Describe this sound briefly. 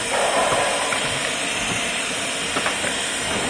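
Five-colour pad printing machine with part extractor running: a steady hiss with scattered, irregular clicks and knocks from the machine's moving heads and fixtures.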